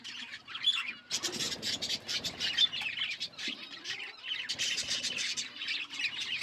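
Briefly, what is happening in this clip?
Flock of budgerigars chattering continuously with quick chirps and squawks while feeding, over a scatter of sharp clicks from beaks pecking at soft food in a metal dish.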